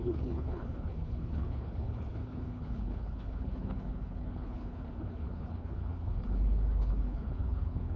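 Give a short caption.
Inside an Alexander Dennis Enviro400 double-decker bus on the move: the E40D chassis's diesel engine and driveline run with a steady low rumble and a droning tone that drifts slowly in pitch.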